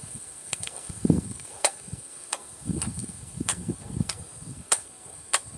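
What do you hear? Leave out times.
Small plastic toys being handled: a string of sharp clicks and knocks with softer rustling thuds, over a steady high insect drone.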